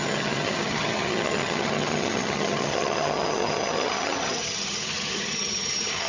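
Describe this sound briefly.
De Havilland Canada DHC-6 Twin Otter floatplane's two turboprop engines running as it taxis on the water: a steady drone with a high turbine whine.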